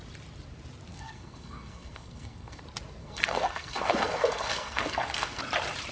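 Splashing and sloshing in shallow muddy floodwater, starting about halfway through and getting loud, then hurried wading steps of rubber boots through the water near the end.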